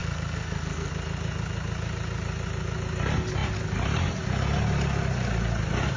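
Turbocharged engine of a lifted Daihatsu Taft 4x4 running at low revs with a steady low drone, broken by a few short loud bursts of noise, three in quick succession past the halfway mark and one more near the end.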